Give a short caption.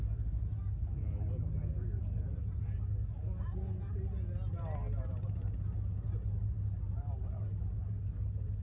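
Car engine idling with a steady low rumble, with people talking around it.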